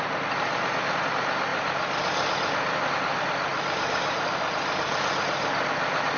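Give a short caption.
Diesel engines of a Clark Michigan wheel loader and a farm tractor running steadily at idle.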